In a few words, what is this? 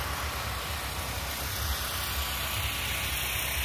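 rumble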